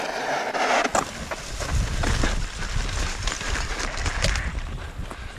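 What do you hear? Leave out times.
Mountain bike being ridden along a dirt trail: wind rumble on the helmet-camera microphone, tyre noise and frequent rattling clicks from the bike.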